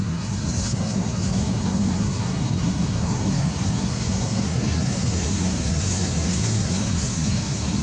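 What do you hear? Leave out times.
Steady low outdoor rumble.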